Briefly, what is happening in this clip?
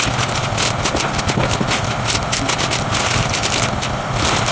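Sheets of bouquet wrapping paper rustling and crackling as they are folded and gathered around the flower stems.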